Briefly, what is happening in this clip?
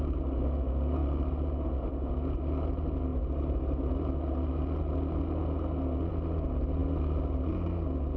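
Enduro motorcycle engine running at a steady riding pace, its speed rising and falling slightly, heard from a camera on the bike, with a heavy low rumble of wind on the microphone.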